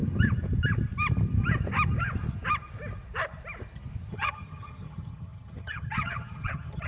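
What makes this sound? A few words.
dog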